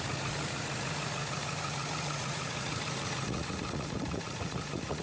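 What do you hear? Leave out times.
2002 Ford F450's 7.3-litre V8 diesel engine running at a steady idle, heard up close with the hood open.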